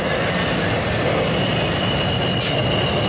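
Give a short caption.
Freight cars of a CSX intermodal train rolling past close by, with a steady rumble and clatter of steel wheels on the rails.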